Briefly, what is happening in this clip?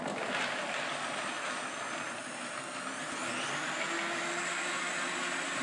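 High-powered countertop blender motor running loudly, pureeing a jar full of whole peeled bananas, its whine rising and falling in pitch as the load changes.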